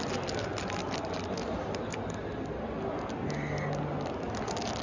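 Clear plastic bag around a small Bearbrick figure crinkling and crackling as it is handled, in a run of short crackles that is thickest in the first two seconds and again near the end, over a steady background hum.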